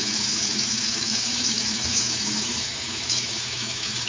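Water running steadily from a bathroom faucet into the sink as a makeup brush is rinsed under the stream.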